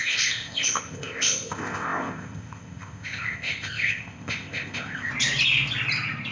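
Budgerigars chattering: a busy run of short squawks and chirps, one after another, thickest in the last few seconds.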